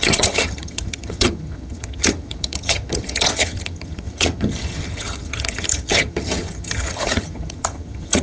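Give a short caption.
Glossy slime being squeezed, poked and pulled by hand, making irregular wet crackles and pops as air pockets in it burst.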